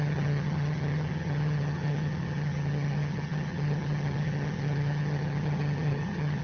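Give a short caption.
Motorcycle engine of a motorized tricycle, heard from inside its sidecar, running steadily as it drives along.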